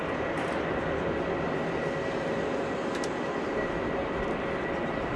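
Airbus A350-1000's twin Rolls-Royce Trent XWB turbofans passing low with the gear down. It is a steady, loud jet rumble with a faint even whine running through it.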